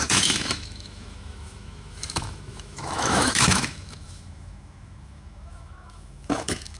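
Toy cars being handled and clattered together: a brief rising rush ends in sharp clacks about half a second in, the same again about three and a half seconds in, then two quick knocks near the end.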